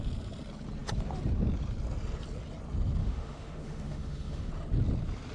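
Low rumbling boat and wind noise at sea, swelling and fading every second or so, with one sharp click about half a second in.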